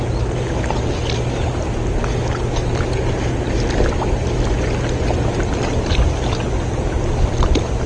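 Steady low rush of fast-flowing river water below a dam's outflow, with a few faint, scattered clicks over it.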